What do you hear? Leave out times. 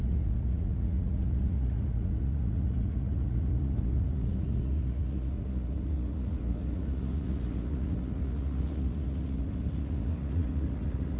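MAZ-226 bus running on the road, heard from inside the cabin.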